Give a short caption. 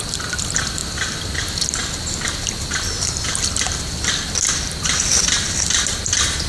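Small splashes and drips of shallow swamp water as white ibises wade and probe their bills into it, scattered throughout.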